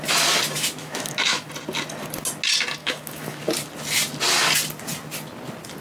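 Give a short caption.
Cordless drill-driver driving confirmat screws into 18 mm chipboard cabinet panels in repeated short bursts.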